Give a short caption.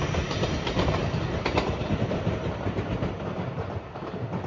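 Rapid Marine Liner electric train passing.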